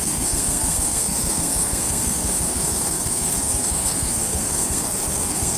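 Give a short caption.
Steady jungle ambience: an even rushing noise under a constant high-pitched hiss.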